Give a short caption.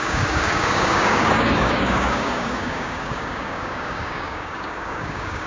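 Road traffic: a steady low rumble.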